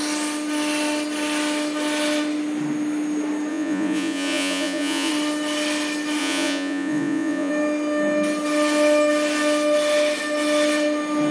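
ATC CNC router spindle running with a steady whine while its bit cuts a wooden panel. The cutting noise comes in three passes of a few seconds each. Near the end the whine starts to drop in pitch as the spindle slows.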